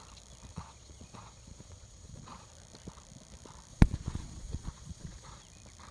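Hoofbeats of a horse trotting on a sand arena footing, in a steady rhythm, with one sharp loud thump about three and a half seconds in.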